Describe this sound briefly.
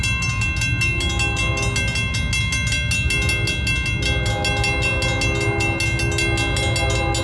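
Grade-crossing bell ringing steadily while an approaching freight train's locomotive air horn sounds a series of long chime blasts.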